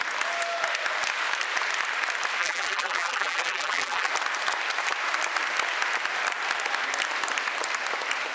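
Audience applauding steadily with many hands clapping.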